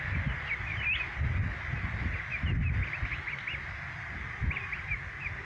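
Small birds chirping in quick, thin calls over a steady hiss, with gusts of wind rumbling on the microphone, strongest about two and a half seconds in.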